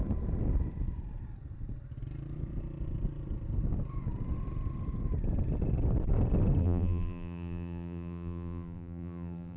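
Motorcycle engine running steadily while riding on a dirt track, with heavy wind buffeting on the microphone. The wind is loudest at the start and again around five and a half to six and a half seconds in.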